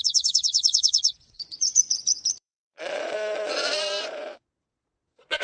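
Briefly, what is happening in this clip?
A string of different animal calls edited one after another, each cut off short with silent gaps between.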